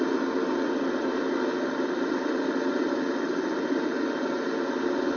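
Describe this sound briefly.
Excavator's diesel engine running as a steady drone, with no breaks, knocks or changes in pitch.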